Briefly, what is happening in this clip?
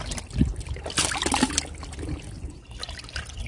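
Water trickling and dribbling in wet sand over a steady low rumble, with scattered wet slaps and clicks of stranded fish wriggling on bamboo sticks.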